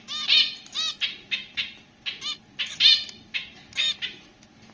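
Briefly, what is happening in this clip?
Zebra finch calling.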